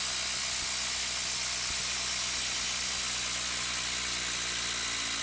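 Bosch 18-volt brushless impact driver hammering continuously under load as it drives a long screw down into a wooden log, a loud steady rapid rattle of impacts.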